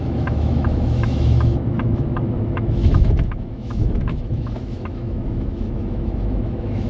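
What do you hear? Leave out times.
Ford F-350 pickup heard from inside the cab: steady road and engine rumble as the truck slows.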